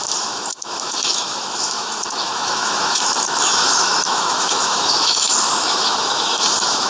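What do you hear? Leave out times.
A hawfinch and a smaller finch pecking and cracking sunflower seeds on a feeder tray: scattered sharp clicks of seeds and husks.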